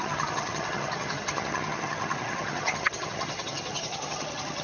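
Honda Activa 4G scooter's single-cylinder engine running steadily with its CVT drive belt turning, while belt dressing hisses from an aerosol can onto the belt. Two short clicks about two and a half seconds in.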